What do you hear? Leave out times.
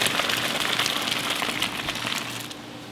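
Spicy tteokbokki sauce bubbling and simmering in a pan, with crackling pops over a low steady hum.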